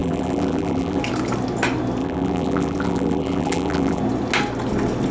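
Metal spoon stirring a pot of chicken and pineapple simmering in a sauce thickening with cornstarch and water, over a steady bubbling hiss. The spoon knocks sharply against the steel pot twice, with a few lighter clicks between.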